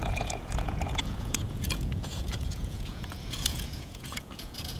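Hot water poured from a pot into a steel camping mug, ending about a second in. Then a wood campfire crackling, with scattered sharp pops over a low rumble of wind on the microphone.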